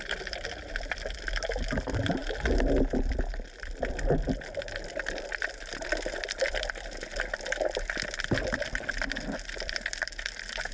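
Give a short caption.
Muffled underwater noise picked up by a submerged camera as a diver swims: a rushing, gurgling water wash with a low rumble and scattered clicks and knocks.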